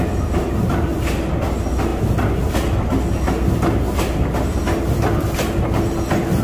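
Large antique Snow gas engine running at a steady speed. Its rods and valve gear make a regular clatter of several clicks a second over a constant hum and low rumble.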